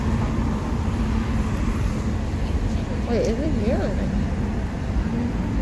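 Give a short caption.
Road traffic at a busy city intersection: a continuous rumble of cars and engines, with a steady engine hum through most of it.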